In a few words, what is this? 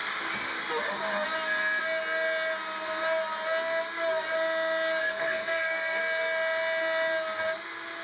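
CNC mill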